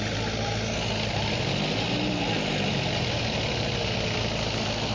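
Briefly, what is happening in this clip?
Diesel tractor engines working hard under heavy pulling load in a tug-of-war, running steadily.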